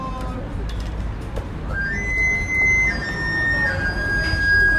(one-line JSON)
{"title": "R. 5 de Outubro, Buarcos, Portugal - Amolador at Figueira da Foz", "date": "2022-07-25 16:31:00", "description": "Amolador at Figueira da Foz, Portugal. A man riding a specially adapted bicycle to sharpen knives stops to sharpen a knife in front of a restaurant.\nLocals recognise the calling sound of the flute and gather around the \"Amolador\" (knife grinder)", "latitude": "40.16", "longitude": "-8.88", "altitude": "17", "timezone": "Europe/Lisbon"}